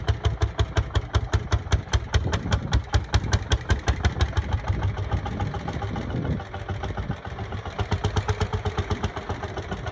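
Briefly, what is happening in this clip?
Lanz Bulldog tractor's horizontal single-cylinder two-stroke hot-bulb engine running at low speed, a steady rapid chugging of evenly spaced firing beats.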